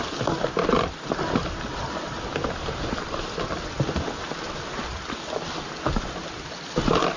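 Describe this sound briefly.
A fat-tire electric mountain bike rolls over a bumpy dirt trail, with tyre and brush noise and scattered knocks and rattles from the bike.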